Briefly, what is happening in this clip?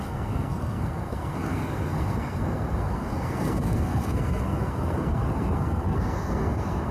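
Wind rumbling on the microphone.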